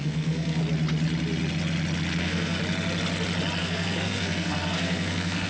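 Engine of a rock-crawling 4x4 truck idling steadily, a little louder from about a third of a second in.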